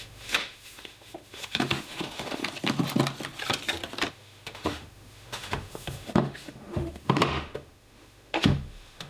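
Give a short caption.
Cardboard box and paper packaging being handled: rustling of paper sheets and card inserts with irregular light knocks and scrapes as pieces are lifted out and the box is moved.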